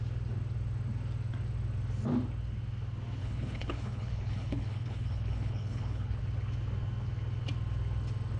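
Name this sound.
room hum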